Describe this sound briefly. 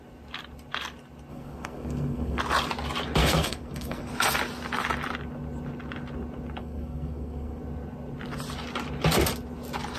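Small cardboard boxes of press-on nails being handled and swapped: scattered soft rustles and taps of the packaging, with three sharper clicks spread through.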